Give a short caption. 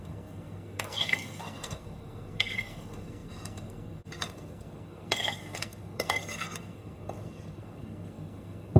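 Metal spoon scraping and clinking against a ceramic bowl while scooping floured diced rhubarb, in irregular clinks and scrapes.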